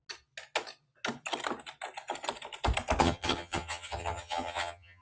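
Typing on a computer keyboard: a few separate key presses, then a quick, steady run of keystrokes for about three and a half seconds that stops shortly before the end.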